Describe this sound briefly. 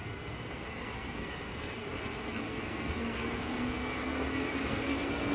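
Electric commuter train, a Tokyo Metro 6000-series EMU, accelerating along the platform.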